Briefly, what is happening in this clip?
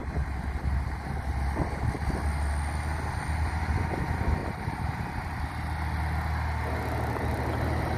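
Diesel engine of a MAN truck tractor running at low speed, pulling a heavily loaded lowbed trailer.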